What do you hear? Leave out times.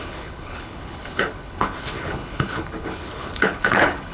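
Paper and cardstock pages being handled and shifted into place on a craft mat: soft rustling with scattered light taps and clicks.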